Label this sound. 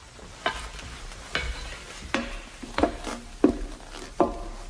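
knocks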